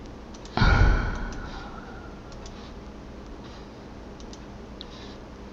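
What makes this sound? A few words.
computer mouse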